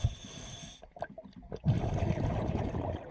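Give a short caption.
A scuba diver's regulator breathing underwater, heard through the camera housing.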